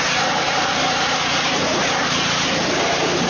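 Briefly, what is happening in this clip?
Pressure washer spraying water hard onto a car's engine bay, with the washer's small motor running steadily underneath.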